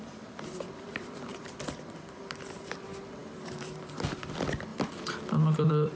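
Cardboard smartphone box being handled and turned over on a cloth surface: scattered light taps, scrapes and rustles. Near the end a short voiced sound, the loudest thing here.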